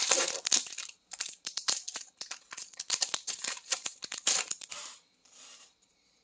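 A hockey card pack's wrapper being torn open and crinkled by hand: a dense crackle that stops about five seconds in, followed by a brief faint rustle as the cards are handled.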